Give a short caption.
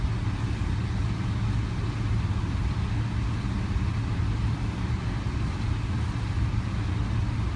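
Steady low rumble and hum of a Boeing 777 taxiing with its engines near idle, heard inside the passenger cabin.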